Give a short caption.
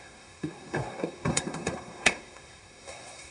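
Scattered clicks, taps and rustles of wrenches and bolt hardware being handled.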